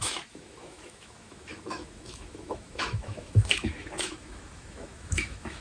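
A person slurping a mouthful of Buldak ramen noodles and then chewing, with scattered short wet mouth smacks and clicks.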